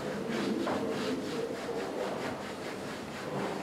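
Hand rubbing a cloth waxing strip down onto the skin of a forearm, in quick, faint, even strokes at about four a second.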